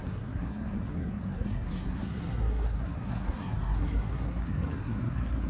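Steady low rumble of distant city traffic, with a few faint, short bird chirps about a half, one and a half and two and a half seconds in.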